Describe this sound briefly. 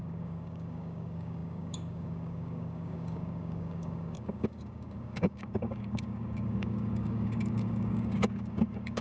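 Steel BMX spokes clicking and jingling against the hub flange and rim as they are threaded and bent into place while lacing a 36-hole wheel, with many irregular metallic ticks.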